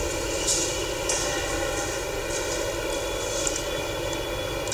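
Steady background hiss with a faint constant hum and a few faint soft ticks, without speech.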